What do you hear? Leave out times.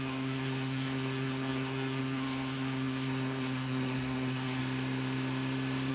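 Car engine fed by a Weber 32/34 DMTL twin-choke carburettor idling steadily, an even hum with no change in speed.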